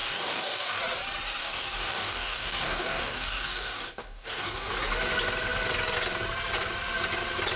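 Cordless drill turning a 14 mm wood bit into multiplex plywood, its motor whine wavering with the load. It stops briefly about four seconds in, then runs again.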